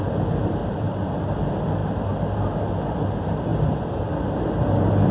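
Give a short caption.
Running noise heard inside a passenger train coach.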